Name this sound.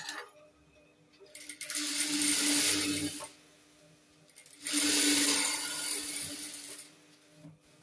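sewing machine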